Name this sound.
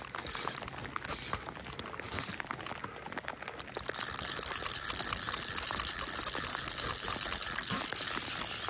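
fly reel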